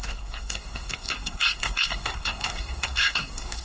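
Irregular light metallic clicks and clinks, a few a second in clusters, from a hand grease gun being pumped to force a seized brake caliper piston out, over a low steady hum.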